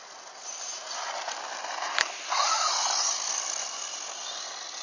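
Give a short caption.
Traxxas 1/16 Slash VXL radio-controlled truck running past close by: the whine of its brushless motor and gears.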